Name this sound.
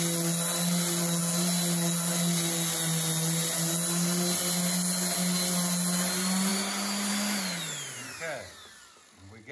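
orbital sander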